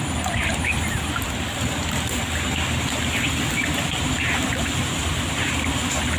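Outdoor ambience: a steady low rumble with scattered short, faint chirps and a few small clicks.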